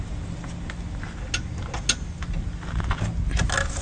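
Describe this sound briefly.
Scattered light clicks and rattles from the plastic milk crates and bungee-cord hooks on a cargo bike being handled, over a steady low rumble.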